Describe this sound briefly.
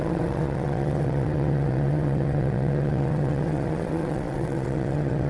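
Diamond DA42 Twin Star's two propeller engines droning steadily, heard inside the cabin.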